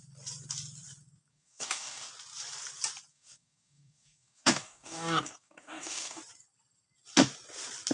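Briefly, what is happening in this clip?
Oil palm harvesting with a long pole sickle: the hooked blade scrapes and saws at the palm's frond stalks and fruit-bunch stalk in repeated rasping strokes.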